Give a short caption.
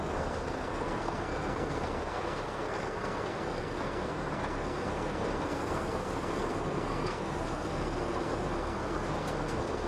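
BvL vertical feed mixer wagon running, its auger breaking up a bale in the tub: a loud, steady mechanical rumble.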